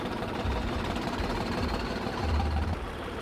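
New Holland tractor's diesel engine running steadily as the tractor moves off at low speed.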